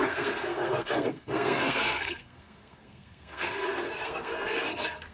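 A wide hand scraper pushed along a flat metal barbecue panel, rasping off wrinkled, lifted paint in three strokes, the third after a short pause.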